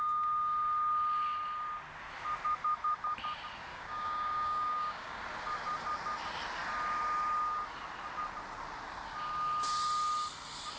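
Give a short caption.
Radiodetection RD8200 locator receiver sounding its locating tone.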